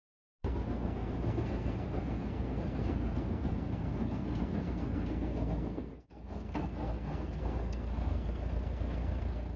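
Maxxi HD 85 combine harvester running: a loud, steady machine din with a strong low hum from the engine and belt-driven drives. It cuts in abruptly just after the start and drops out briefly about six seconds in.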